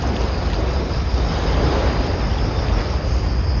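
Steady low wind rumble on the microphone, with a faint steady high-pitched whine above it.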